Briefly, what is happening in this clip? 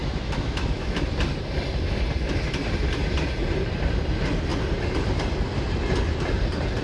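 Freight train wagons (boxcars and covered hoppers) rolling past close by: a steady rumble of wheels on rail with a continuous clickety-clack of wheels passing over rail joints.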